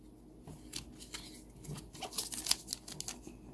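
Trading cards shuffled in the hand and a thin clear plastic bag crinkling: light, scattered rustles and small clicks, starting about half a second in.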